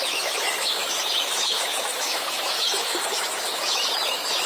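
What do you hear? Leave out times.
Nature ambience: a dense chorus of small birds chirping and twittering, with a few short whistled calls, over a steady rushing background noise.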